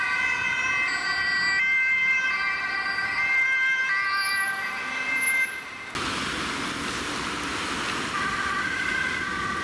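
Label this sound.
ambulance siren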